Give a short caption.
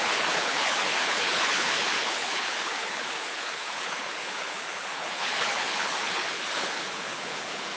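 Steady rushing of water.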